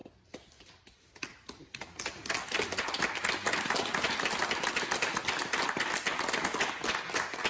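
A small audience applauding: a few scattered claps at first, building about two seconds in to steady applause.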